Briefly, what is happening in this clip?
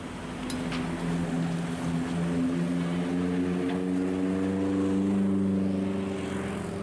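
Truck engine running, its note climbing slowly, dipping and climbing again as it revs.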